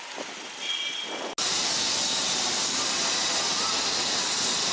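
Busy city street traffic: vehicle engines with a short horn toot about a second in. After an abrupt break the traffic noise turns louder and steady.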